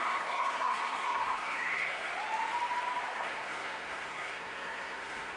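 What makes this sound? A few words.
audience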